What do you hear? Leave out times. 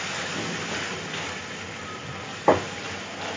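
Spatula stirring a thick masala paste with freshly added yogurt in a frying pan, the mixture sizzling softly.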